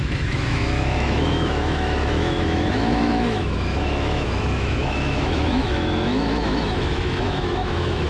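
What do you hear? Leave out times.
Off-road motorcycle engines running along a dirt trail, recorded by on-bike or helmet cameras in short clips.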